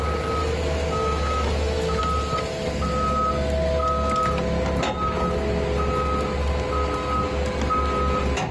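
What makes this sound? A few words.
forwarder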